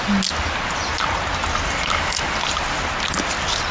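Someone chewing a raw, tough plantain leaf: scattered soft crunches and mouth clicks, with a brief closed-mouth hum near the start.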